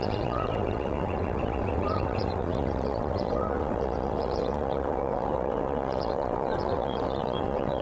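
Outdoor ambience on an eagle-nest microphone: many short, high wild-bird calls over a steady rumble of background noise that swells in the middle. A fast run of repeated high notes stops about two seconds in.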